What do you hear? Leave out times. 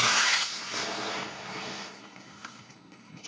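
Plastic wrapper and foil trading-card packs crinkling and tearing as a box of Bowman Draft jumbo packs is opened and emptied. The sound comes in three spells of rustling, with short quiet pauses between them.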